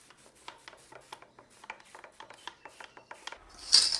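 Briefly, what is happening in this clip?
Hand spray bottle wetting a stone wall: small clicks and scrapes.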